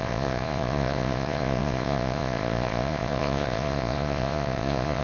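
Heavy machinery engine running steadily under load, a constant low hum with a steady high whine above it.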